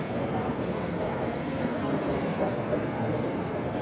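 Steady background noise of a large indoor arena, with indistinct voices mixed in.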